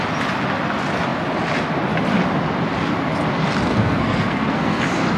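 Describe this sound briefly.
Train moving on the tracks.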